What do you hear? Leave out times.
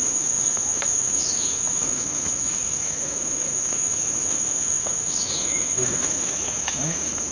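Continuous high-pitched shrill drone of tropical rainforest insects, holding one steady pitch without a break.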